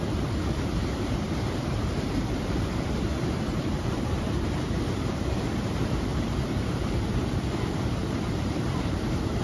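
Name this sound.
waterfall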